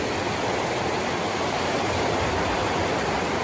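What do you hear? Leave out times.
Ocean surf breaking on the shore: a steady rushing wash of waves.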